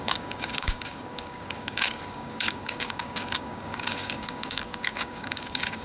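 Small, sharp clicks and ticks of a metal SIM card tray being handled and fitted at the side slot of a Nokia X7 phone. The sharpest clicks come about a second and two seconds in, followed by clusters of lighter ticks.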